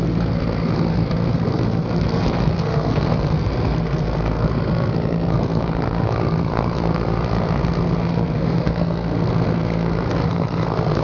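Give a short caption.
Helicopter in low flight: loud, steady rotor and engine noise with a deep, even hum.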